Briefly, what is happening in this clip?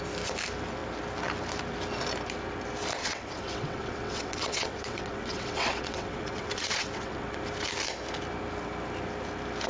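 A large kitchen knife cutting a candy-coated whole apple on a cutting board: sharp cracks of the hard sugar shell breaking and knocks of the blade on the board, coming in irregular clusters, over a steady low hum.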